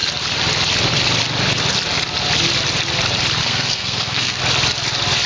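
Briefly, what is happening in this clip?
Water from a small handmade model waterfall splashing steadily onto rock close to the microphone, a continuous hiss of falling water with a faint low hum underneath.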